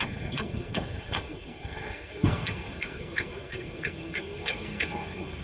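A regular series of sharp, high ticking clicks, about three a second, in two runs with a short break around one and a half seconds in.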